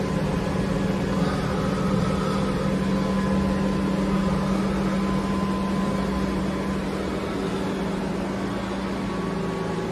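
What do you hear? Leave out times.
Steady hum of running machinery: a low drone with a faint, thin higher whine that comes and goes.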